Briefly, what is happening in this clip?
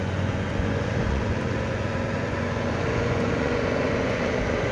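Motorcycle engine running under way.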